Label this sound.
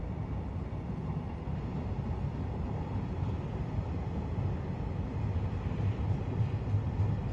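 freight train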